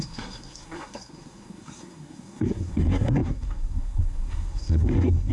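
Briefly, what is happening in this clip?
A domestic cat brushing and bumping against the camera up close: irregular fur scuffs and knocks on the microphone over a low rumble.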